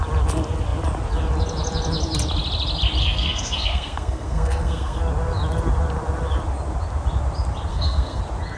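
A bumblebee buzzing as it flies around low plants close to the microphone.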